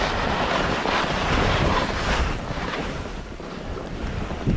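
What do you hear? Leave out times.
Wind buffeting an action camera's microphone together with skis scraping and hissing over packed snow on a fast descent.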